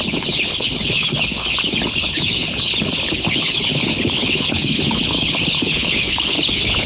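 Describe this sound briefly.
A flock of young chicks peeping continuously: a dense, high-pitched chorus of many overlapping calls.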